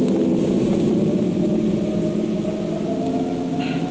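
Sustained low drone of several steady tones from the film's soundtrack, starting abruptly and holding steady, with a short hiss near the end.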